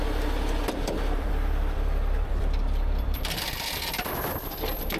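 A heavy rotator tow truck's diesel engine idles with a steady low rumble. About three and a half seconds in, metal clinks and rattles at the truck's side compartment, where the recovery chains hang.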